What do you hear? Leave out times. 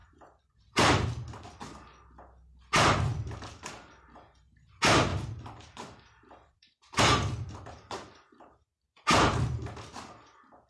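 Kizami zuki lead-hand punches landing on a spring-mounted wooden makiwara post.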